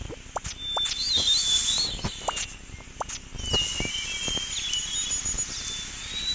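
Animal calls: quick squeaky chirps and warbling bird-like whistles, with a short call near the end that rises and falls in pitch.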